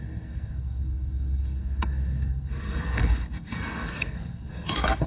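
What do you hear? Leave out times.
Pencil scratching along an aluminium speed square on a wooden board, with light clinks and knocks as the square is shifted and set down.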